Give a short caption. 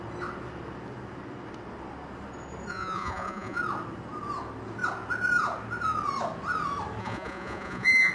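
Siberian husky puppies whimpering.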